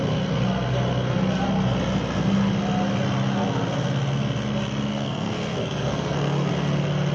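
Antique farm tractor engine running steadily under load while pulling a weight-transfer sled.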